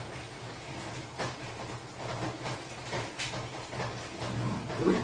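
Grated cassava squeezed by hand over a plastic basin: faint handling ticks and rustles over a steady low hum.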